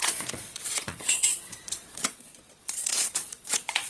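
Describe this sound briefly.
Plastic snack wrapper crinkling and crackling with many sharp clicks as an individually wrapped waffle biscuit packet is handled and opened.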